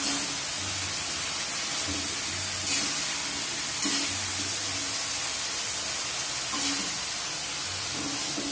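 Chayote and cabbage stir-frying without water in a metal wok, a steady sizzle, with a metal spatula stirring and knocking against the pan a few times.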